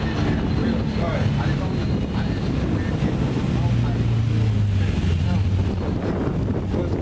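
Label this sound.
street traffic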